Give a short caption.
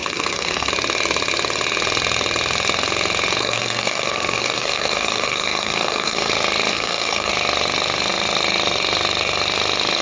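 Small flame-licker (vacuum) model engine running steadily at speed, its piston, valve and flywheel making a continuous rapid mechanical running sound.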